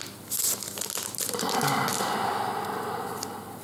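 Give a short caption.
Foil trading-card pack wrapper crinkling in the hands.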